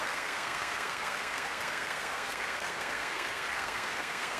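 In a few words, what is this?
audience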